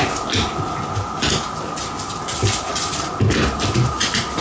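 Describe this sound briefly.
Cat scuffling under a sisal-rope cat tower.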